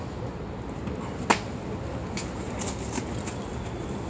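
Rock-climbing shoes and hands scuffing and tapping on a granite boulder as a climber moves: one sharp click about one and a half seconds in, then a few fainter ticks, over near silence.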